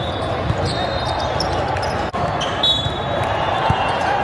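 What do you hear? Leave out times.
Volleyball being played in a large, echoing hall: sharp hits of hands on the ball scattered through the rally and short high sneaker squeaks on the court, over a steady din of many voices.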